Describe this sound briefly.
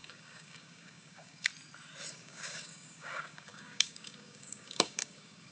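Fresh leafy greens snapped and torn by hand: a handful of sharp crisp snaps.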